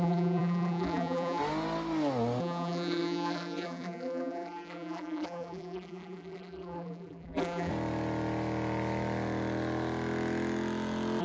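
Dodge Challenger engine revving up and dropping back three or four times. About seven and a half seconds in it cuts to a Challenger held at high, steady revs in a burnout, rear tyres spinning in a cloud of smoke.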